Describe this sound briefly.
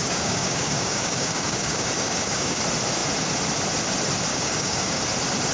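Steady, even outdoor hiss with no distinct events.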